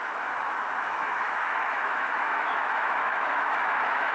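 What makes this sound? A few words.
traffic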